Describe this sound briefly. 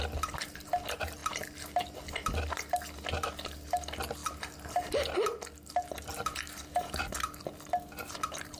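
Close-up chewing of sugar-coated cola gummy candy: sticky, wet mouth clicks and smacks with soft low jaw thuds.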